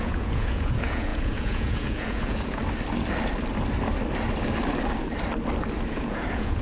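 Mountain bike riding fast down a dirt trail: a steady rumble of tyres and wind buffeting the camera microphone, with a few sharp knocks from the bike about two-thirds of the way through.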